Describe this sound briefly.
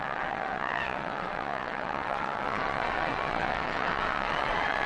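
Dense layered sound-collage texture of many overlapping wavering pitched sounds.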